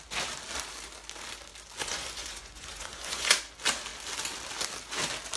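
Packaging crinkling and rustling in the hands as a garment is unwrapped, with a few sharper crackles, the loudest a little past halfway.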